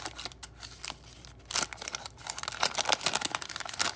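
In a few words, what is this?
wax paper wrapper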